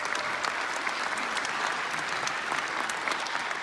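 Audience applauding: dense, steady clapping from a large crowd in a hall.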